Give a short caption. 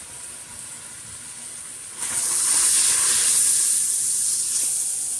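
Onions and vegetables sizzling in fat in a pot as flour is stirred in with a wooden spoon to start a roux.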